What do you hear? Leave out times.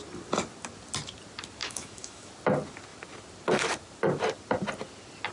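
Close-miked eating and food-handling noises: soft chewing and mouth smacks, with fingers picking up a piece of raw octopus sashimi from a platter. Scattered short clicks and taps.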